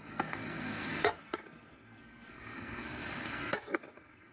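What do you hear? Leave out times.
A sledgehammer striking a long-handled steel stone-splitting chisel set on a boulder.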